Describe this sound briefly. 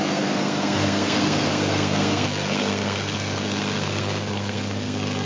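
Rolls-Royce Merlin V12 aero engines running steadily at a loud, even note.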